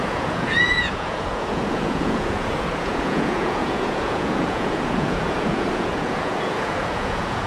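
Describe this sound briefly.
Small Gulf waves washing onto a sandy beach in a steady surf wash.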